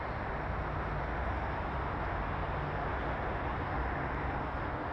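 Steady low hum of an idling vehicle engine under constant outdoor background noise.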